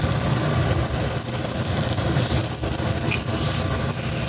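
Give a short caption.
Egg sizzling steadily in an oiled rectangular tamagoyaki pan over a gas flame, with a steady low rushing noise underneath.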